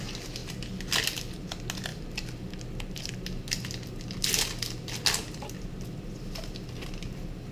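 Foil Pokémon booster pack wrappers crinkling and being torn open, in irregular bursts, with louder crackles about a second in and again around four and a half seconds in.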